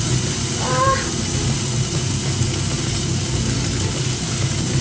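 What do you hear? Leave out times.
Hida beef, still partly frozen, sizzling steadily in a frying pan on a gas stove.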